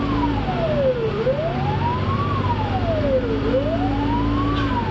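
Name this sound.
siren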